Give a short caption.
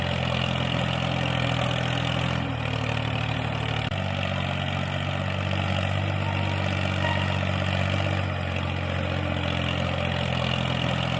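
Tractor engine idling with a steady low drone.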